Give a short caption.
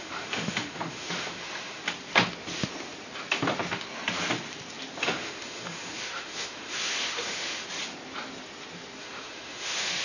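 Hands kneading a large mass of soft yeast dough on a floured oilcloth table: irregular soft thuds, slaps and rustles as the dough is folded over and pressed down.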